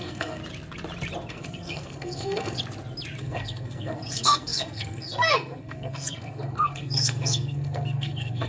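Half-grown Aseel–desi mix chickens clucking and peeping. Several sharp, high calls come around the middle, one of them falling steeply in pitch, over a steady low hum.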